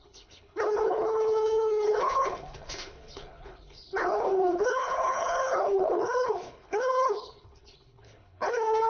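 American Foxhound baying: three long, drawn-out howls with a short call after the second.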